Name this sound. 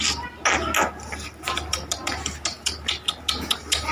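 francolin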